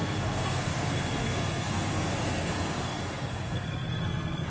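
A sternwheel riverboat's paddle wheel churning the water: a loud rush of splashing over a steady low rumble, with a thin steady high whine. About three and a half seconds in the splashing fades, leaving the low rumble.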